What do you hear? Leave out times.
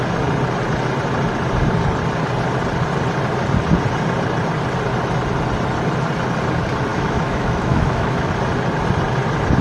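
Vehicle engines idling in a stopped queue of traffic, a steady low hum.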